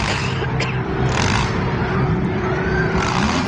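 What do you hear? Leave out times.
Demolition derby car engines running and revving, several at once.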